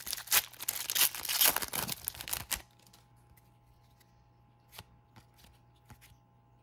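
Foil trading-card pack wrapper torn open and crinkled for about three seconds, then a few soft clicks as the cards inside are handled.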